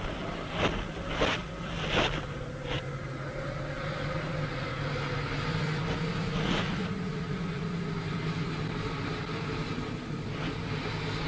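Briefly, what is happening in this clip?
JNR Class 9600 steam locomotive working hard uphill.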